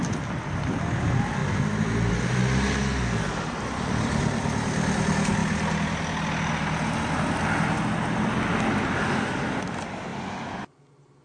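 Steady low rumble of the Boeing 747-8F's four jet engines passing high overhead at cruising altitude, cutting off suddenly near the end.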